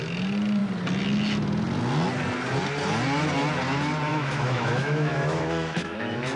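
Enduro motorcycle engine revving as the bike rides off, its pitch rising and falling again and again.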